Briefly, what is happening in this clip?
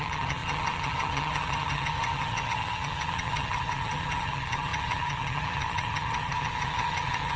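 Magni M-22 Voyager gyroplane's engine and pusher propeller running steadily, heard from on board.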